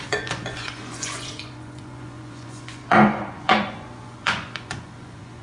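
Glass and hard plastic kitchenware knocking and clinking on a stone countertop: a sharp knock at the start and a few light clicks, then three loud knocks about three, three and a half and four and a half seconds in. The blender is not running.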